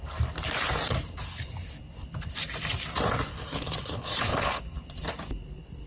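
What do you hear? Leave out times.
Paper rustling as the pages of a spiral-bound notebook are handled and turned.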